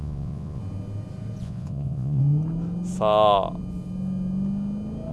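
Dodge Challenger SRT Hellcat Redeye's supercharged V8 pulling away under gentle throttle, its note rising slowly and steadily in pitch. A brief, loud, wavering cry like a voice cuts in a little past halfway.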